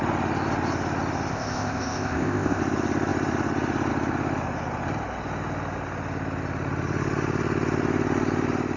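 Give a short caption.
Triumph Scrambler 900's parallel-twin engine under way, its note rising and falling with throttle and gear changes.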